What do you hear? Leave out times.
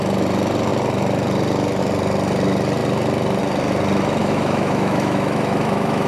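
Hyundai HYM510SPE self-propelled petrol lawn mower running steadily while it drives across the lawn cutting grass.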